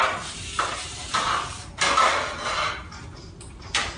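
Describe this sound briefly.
Irregular clattering and rustling from handling work, in a string of short uneven bursts.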